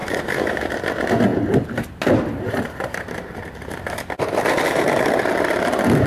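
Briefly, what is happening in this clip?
Skateboard wheels rolling up and down a plywood mini ramp in repeated runs, with sharp clacks and knocks as the board pops and lands tricks.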